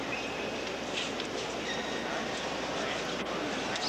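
Steady, indistinct murmur of a crowd of visitors echoing through the cathedral's stone interior, with no clear words.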